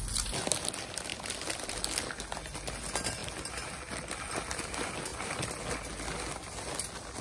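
Plastic bag of potting soil crinkling and rustling while the soil is tipped and shaken out of it into a planter, a faint continuous rustle full of small ticks.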